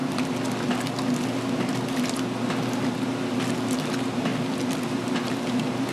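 Magic Chef 20-pound washer in its wash stage: a steady motor hum with water sloshing and splashing in the tub.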